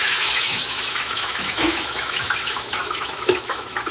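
Potato strips frying in the hot oil of a home deep fryer: a loud, steady sizzle, with scattered sharp pops in the second half.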